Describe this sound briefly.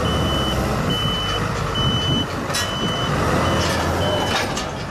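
Tractor engine running while a bale-stacking trailer is tipped up on end to stand a stack of big square straw bales.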